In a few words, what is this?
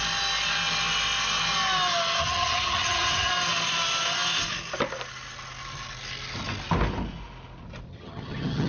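circular saw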